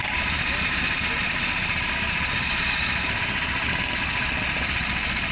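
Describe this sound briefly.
Go-kart engines running steadily on the grid, with indistinct voices.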